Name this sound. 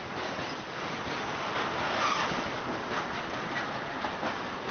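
freight train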